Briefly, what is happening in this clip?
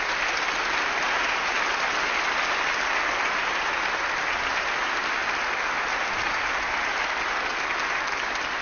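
Audience applause in a large hall.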